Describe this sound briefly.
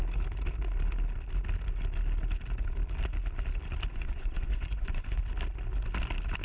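Ride noise of an AC Mayan off-road mobility scooter on a rough gravel track, picked up by a camera on the scooter: a steady low rumble with frequent clicks and rattles from the bumps.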